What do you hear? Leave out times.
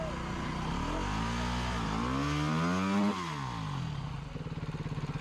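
Enduro motorcycle engine revving up and down under load as the bike is worked over a log.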